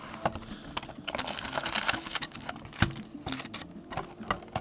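Foil-wrapped trading card packs and their cardboard box being handled: irregular crinkling with light clicks and taps, and one sharper knock about three seconds in.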